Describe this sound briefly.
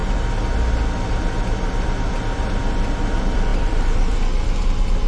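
Steady low rumble inside a camper van's cabin with the engine running.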